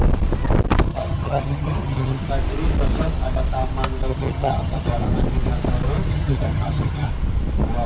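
Open-sided tour bus driving along: a loud, steady, low rumble of engine and road noise, with indistinct voices over it.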